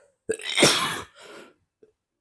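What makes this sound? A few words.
cough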